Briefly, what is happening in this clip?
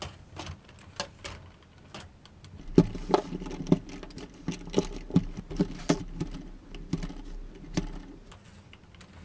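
Irregular clicking and rattling of small hard parts being handled, in bursts.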